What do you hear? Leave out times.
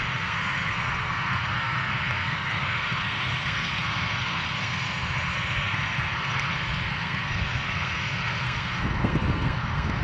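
Twin turbofan engines of A-10 Thunderbolt II jets running steadily on the runway, a continuous loud jet noise.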